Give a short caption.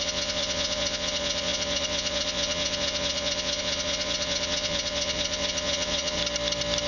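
Hand-made 1-inch scale live steam traction engine with a single cylinder, running steadily on compressed air.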